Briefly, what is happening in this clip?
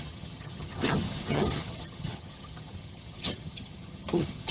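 Fishing net being fed by hand over the side of a small boat: a few soft, irregular knocks and rustles of netting and line against the boat.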